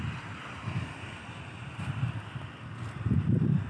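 Wind buffeting the microphone in uneven gusts, a low rumble over a faint steady hiss, with the strongest gust near the end.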